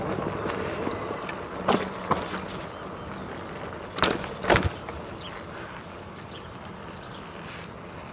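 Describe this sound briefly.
Fat-tyre e-bike with full suspension riding up and down curbs: the knobby tyres roll on pavement under a faint steady motor whine.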